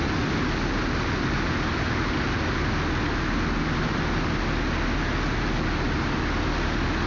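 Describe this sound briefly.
Cessna 150 in cruise flight, its four-cylinder Continental O-200 engine and propeller droning steadily. Heavy wind rush over the wing-mounted camera runs under the engine.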